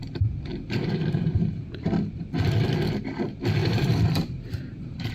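Small die-cast toy car's wheels rolling back and forth on a table in short whirring runs of about a second each, with a light tap near the start. The owner finds the wheels have a lot of wobble.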